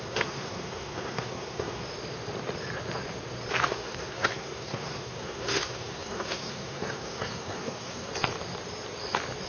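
Insects chirring steadily in a high, continuous drone with a faint regular pulsing beneath it, and footsteps on a paved path landing irregularly, about one every second or so.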